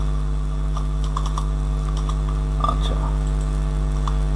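Computer keyboard keys tapped in a few scattered clicks during code editing, over a steady low electrical hum.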